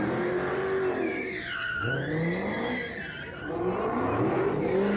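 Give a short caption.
A car drifting: its engine revs up and down again and again while the tires squeal on the pavement.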